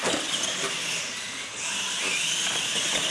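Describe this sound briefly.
Two radio-controlled monster trucks racing across a concrete floor: a steady high whine from their electric motors and gearboxes.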